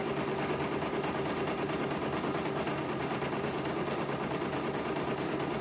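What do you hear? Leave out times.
CNY portable embroidery machine stitching a design, its needle working in a fast, steady rattle of rapid strokes.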